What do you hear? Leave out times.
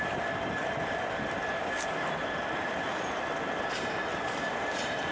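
Class 66 diesel-electric locomotive with its EMD two-stroke V12 engine, moving slowly over pointwork: a steady engine drone with a held high whine.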